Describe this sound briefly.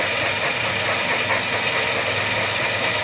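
Stone crusher plant running steadily: a constant machine drone with a dense, continuous rattle of rock.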